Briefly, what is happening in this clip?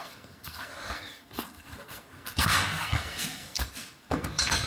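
Hand work on a brake caliper's dust boot: irregular scraping, rubbing and knocks of tools and metal parts.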